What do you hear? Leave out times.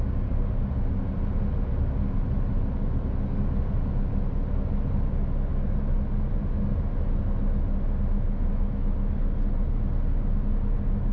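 2018 Mercedes Actros truck on the move, its diesel engine running with a steady low drone under road and tyre noise.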